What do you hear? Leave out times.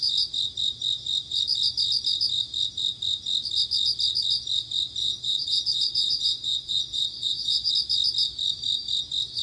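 Crickets singing at night.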